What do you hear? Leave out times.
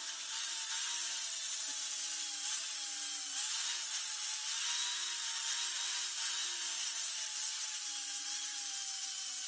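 Angle grinder with an 80-grit sanding disc running against a steel axe head, grinding off rust: a steady high whine over a grinding hiss.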